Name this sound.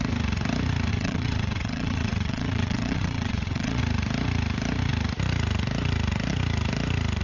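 motorcycle exhaust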